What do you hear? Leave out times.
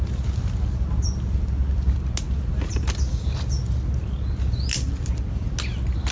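Scattered sharp snaps and cracks of dry sticks and twigs being handled.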